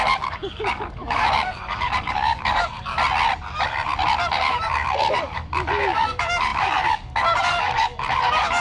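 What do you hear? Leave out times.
A flock of flamingos honking, many goose-like calls overlapping in a continuous noisy chorus.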